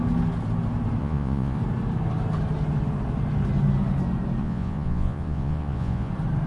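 Engine and road noise of an Autosan Sancity 12 LF city bus driving along, heard from inside the passenger cabin. There is a steady low engine hum, and a faint whine slowly falls in pitch midway.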